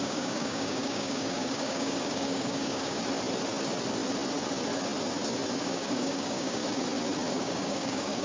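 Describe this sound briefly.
Steady noise of a billet continuous casting machine at work: an even hiss over a constant low hum.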